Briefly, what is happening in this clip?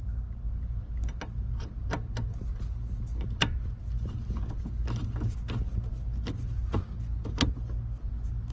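Socket wrench clicking irregularly as it turns a bolt on the steering-column gear shift lever bracket, many small metallic clicks over a steady low hum.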